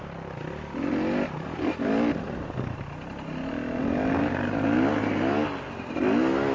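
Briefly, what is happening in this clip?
Beta 250 RR two-stroke enduro bike engine revving up and down again and again as the throttle is worked over rough ground.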